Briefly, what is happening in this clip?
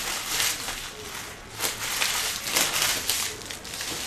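Foil wrapper of a Panini Prizm basketball hobby card pack crinkling as it is torn open and handled.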